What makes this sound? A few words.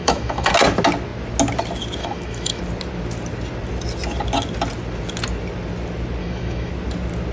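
wiring connector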